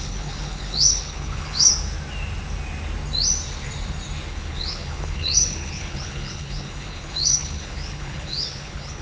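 A small bird chirping repeatedly: short high chirps that rise in pitch, about one a second, over a low steady hum.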